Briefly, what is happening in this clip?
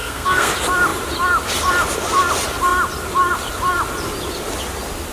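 Birds calling.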